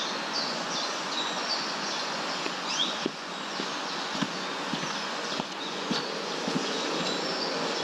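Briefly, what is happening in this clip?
Outdoor ambience: a steady insect buzz with short high chirps scattered through it and a few faint clicks.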